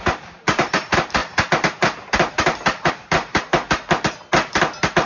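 Hand-cranked replica M1862 .58-calibre Gatling gun firing a rapid string of shots, about five a second, after a single opening shot.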